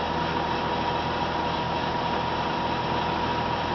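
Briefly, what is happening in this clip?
Molins Mk8 cigarette-making machine running at a steady speed while it turns out rods: a continuous mechanical drone with a steady high whine over it.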